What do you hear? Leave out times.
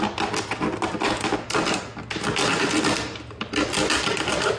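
An empty plastic drinking bottle being cut open.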